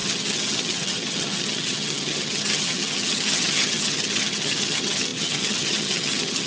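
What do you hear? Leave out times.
Steady road noise of a car driving on a rain-soaked expressway in typhoon rain, heard through the dashcam: a low hum of tyres and engine under a hiss of rain and spray on the car.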